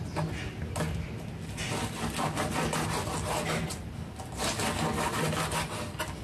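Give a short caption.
A large kitchen knife saws back and forth through raw pig lung on a wooden cutting board, in runs of strokes with short pauses. Now and then there is a sharp knock as the blade hits the board.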